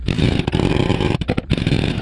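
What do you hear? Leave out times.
Palm nailer hammering rapidly against a rust-seized PTO shaft's telescoping tube, which has been heated with a torch, to vibrate the stuck sections free.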